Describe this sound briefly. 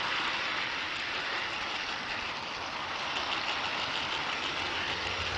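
HO-scale model train running along the track: a steady whirring rush of the motor and wheels on the rails, heard close up from on board.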